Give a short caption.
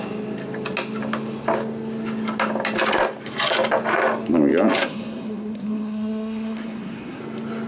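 Plastic push-pin clips of an Intel stock CPU cooler being twisted and pulled free of a motherboard: scattered sharp clicks and snaps with handling knocks, over a steady low hum.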